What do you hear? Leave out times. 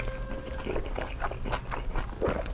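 Close-miked eating of cold wide mianpi noodles with shredded raw carrot: wet chewing with crisp crunches from the vegetables, and noodles slurped into the mouth. There are a few louder slurps.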